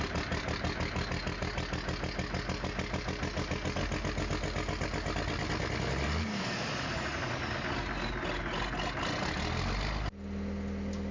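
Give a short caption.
Diesel tractor engine just after a cold start, running rough with an even pulsing beat as it settles.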